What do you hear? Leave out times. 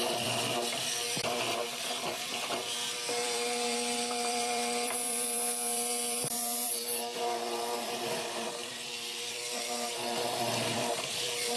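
Bench-top hollow chisel mortiser: a few knocks as the wooden beam is set in place.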